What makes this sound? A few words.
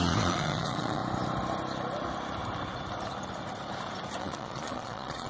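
vehicle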